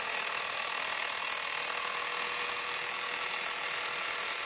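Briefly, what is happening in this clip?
Mini portable tyre-inflator compressor, converted to a vacuum pump through its intake, running steadily and a bit noisily as it draws a vacuum on a jar vacuum chamber.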